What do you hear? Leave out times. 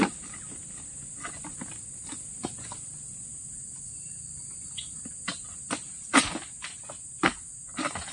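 A steady high-pitched insect chorus, broken by scattered sharp knocks and scrapes from a long oil-palm harvesting pole worked against the palm's crown.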